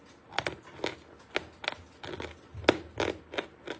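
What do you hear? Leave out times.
Dry chalk crunching as it is bitten and chewed.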